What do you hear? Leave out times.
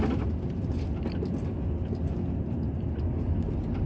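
Lorry's engine and tyres rumbling steadily, heard from inside the cab while driving slowly through town.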